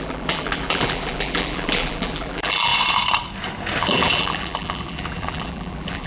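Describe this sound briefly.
Kellogg's crunchy granola poured from its bag into a glass bowl.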